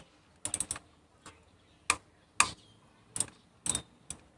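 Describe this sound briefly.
Irregular sharp clicks and taps from a hand driver working loose the 10 mm bolt that holds an ignition coil on top of the engine, a few of them coming in quick clusters.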